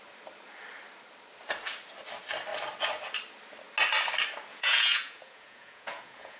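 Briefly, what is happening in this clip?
Kitchen knife cutting an orange bell pepper into strips on a cutting board: short clusters of quick knife taps.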